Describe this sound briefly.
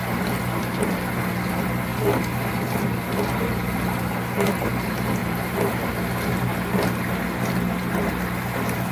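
Portable countertop dishwasher running a strong wash: a steady hum from its small magnetic-drive submersible pump, with water spraying and splashing inside the tub.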